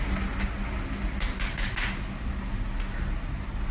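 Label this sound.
wicker basket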